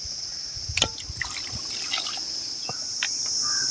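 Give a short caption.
Steady, high-pitched insect chorus.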